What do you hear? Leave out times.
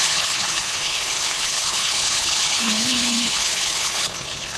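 Chicken strips and lemon slices sizzling in oil in a nonstick frying pan while a spatula stirs them.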